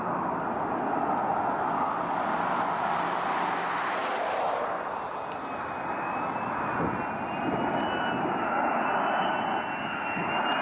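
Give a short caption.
Lockheed F-35A Lightning II jet engine noise, loud and steady, from an F-35 on the runway.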